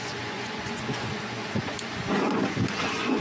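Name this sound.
knocks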